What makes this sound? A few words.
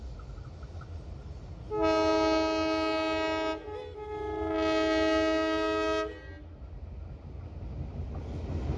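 train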